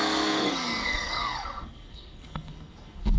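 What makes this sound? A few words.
pressure washer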